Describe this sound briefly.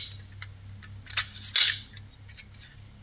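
Mechanical dryer timer being turned by its knob, its cam-operated switch contacts clicking sharply at irregular intervals.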